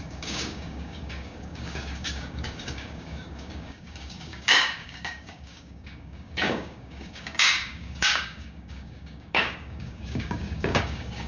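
Thin split-wood kindling sticks clacking and knocking as they are handled and laid into a wood-burning stove. There are a few faint knocks, then about six sharp, louder ones from about four and a half seconds in.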